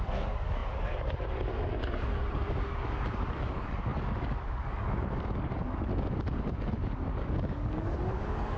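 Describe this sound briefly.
Loud car engines and exhausts revving and accelerating past on the road, the engine note climbing in pitch several times.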